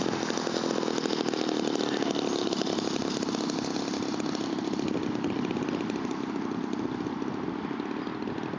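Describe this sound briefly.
Small piston engine of a fixed-wing UAV buzzing steadily as the aircraft lands and rolls along the runway.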